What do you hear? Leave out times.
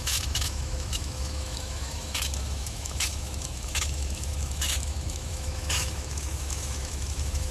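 Water from a garden hose spraying and pattering onto leafy plants and soil, a steady hiss with a low rumble beneath it. Sharp clicks come at irregular moments all through it.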